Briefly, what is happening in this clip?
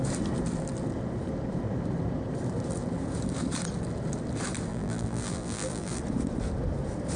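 Rustling and crackling in dry grass and leaves, many short irregular clicks over a faint steady hum.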